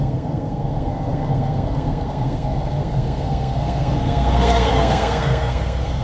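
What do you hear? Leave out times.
Car engine and road noise heard from inside the cabin while driving, a steady low hum throughout.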